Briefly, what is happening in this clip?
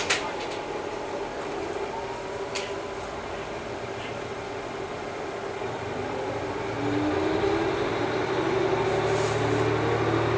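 Cabin noise inside a JR KiHa 11 diesel railcar under way: a steady low rumble.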